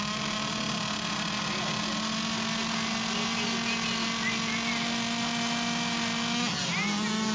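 A line of motocross bikes at the starting gate running at steady held revs, a constant engine drone. About seven seconds in the engine note breaks off and swoops up and down as the bikes launch off the gate.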